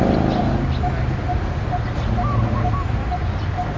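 Birds calling over a steady low engine hum. One bird repeats a short note about twice a second, and another gives a brief rising call followed by two quick notes every couple of seconds.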